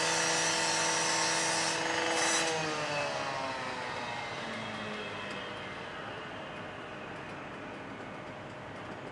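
Rotary cutoff saw running at full speed as its blade cuts through a metal garage door, then let off about two and a half seconds in, its pitch falling steadily as it winds down.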